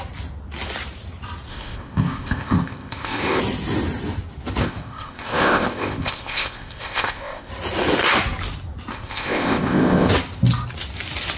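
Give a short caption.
Masking tape being peeled off painted plywood speaker cabinets in several long tearing pulls.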